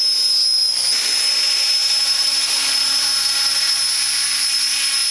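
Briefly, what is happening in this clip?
Align T-REX 600 ESP electric RC helicopter running, its rotors making a steady whooshing noise over a high-pitched electric motor whine.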